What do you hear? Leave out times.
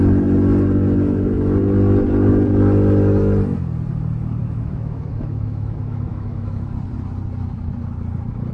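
Small Yamaha motorcycle's engine running under throttle.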